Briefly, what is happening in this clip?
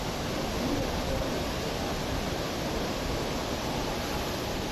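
Steady, even roar of the Aagaya Gangai waterfall: a constant rush of falling water with no breaks.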